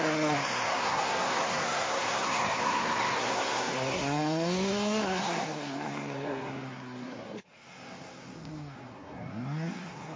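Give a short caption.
Historic rally car engines at full racing revs, the pitch climbing and dropping again and again through gear changes and lifts as the cars pass at speed.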